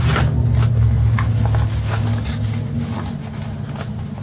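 Paper banknotes being handled and slipped into a savings pocket: a few short, crisp rustles and taps spread through, over a low steady hum that slowly fades.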